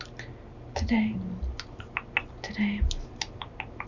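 Long fingernails tapping and clicking in an irregular run of light, quick ticks, with a couple of soft swishes of dry hands moving, about a second in and again near three seconds.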